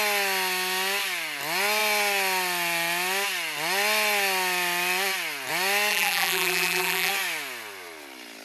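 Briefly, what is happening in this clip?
Stihl MS 382 two-stroke chainsaw ripping a board lengthwise into strips at full throttle.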